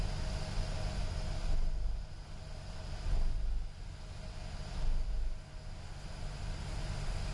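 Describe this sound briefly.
Bus heard from inside its cabin at highway speed: a steady low engine and road rumble with the hiss of tyres on the wet road and a faint steady whine.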